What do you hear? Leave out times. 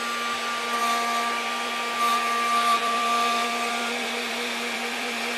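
Table-mounted router running steadily while a wooden guitar-neck blank is pushed over the bit, cutting a channel for a carbon fiber stiffening rod.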